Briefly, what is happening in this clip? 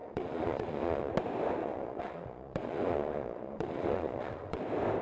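Fireworks firing in a rapid volley.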